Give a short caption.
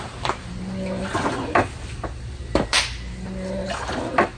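Footsteps scuffing and shifting on gravel as a taekwondo form is performed, with scattered sharp slaps.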